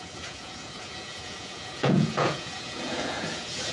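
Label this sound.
knock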